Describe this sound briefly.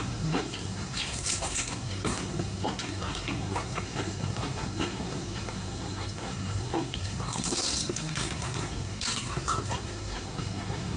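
Close-miked eating sounds: chewing and biting of soy-marinated shrimp, with frequent sharp clicks and crackles as the shells are peeled and bitten.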